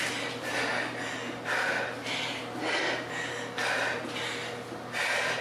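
A woman breathing hard in time with one-arm kettlebell swings: a sharp, forceful breath roughly once a second, with softer breaths between.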